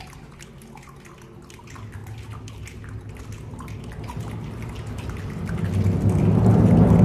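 Wind band playing a quiet textural passage: scattered soft clicks and drip-like taps over low held notes. From about five and a half seconds in, the ensemble swells into a loud, dense crescendo.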